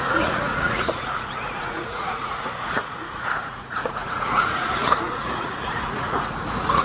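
Several 1/8-scale electric RC buggies racing on a dirt track: a steady whirr of their motors and tyres on the dirt, with a few sharp knocks.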